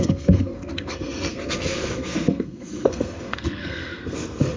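Small cardboard drawer slid back into its slot in a cardboard advent-calendar unit: a couple of light knocks about half a second in, then soft scraping and rustling with a few small taps.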